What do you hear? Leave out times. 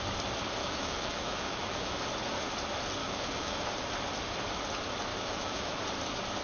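Steady rain falling, an even hiss of drops.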